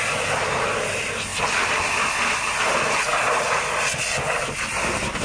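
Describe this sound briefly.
High-pressure washer jet hissing steadily as it blasts mud off the wheels and tyres of a tipper semi-trailer, its sound wavering as the spray moves across rims, tyres and arches.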